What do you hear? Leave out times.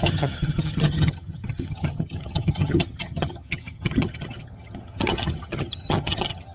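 Irregular clicks, knocks and rattles of fishing gear being handled on a boat, over a steady low rumble.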